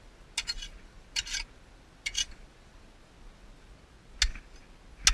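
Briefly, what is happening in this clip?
A tool chipping at ice: around ten sharp, separate blows at irregular intervals.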